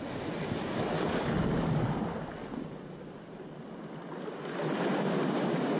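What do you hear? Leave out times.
Small waves washing up a sandy shore and drawing back.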